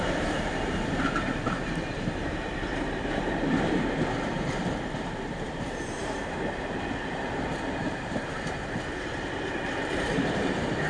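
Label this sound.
freight train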